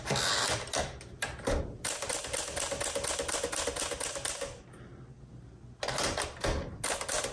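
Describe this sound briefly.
1952 Smith Corona Sterling manual portable typewriter being typed on.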